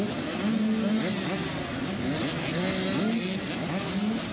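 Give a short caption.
Several dirt bike engines revving at once, their pitches rising and falling in short, overlapping revs.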